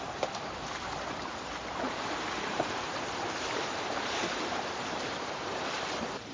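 Legs splashing and churning through shallow, fast-flowing river water as someone wades along, with a few sharper splashes. The splashing stops suddenly near the end.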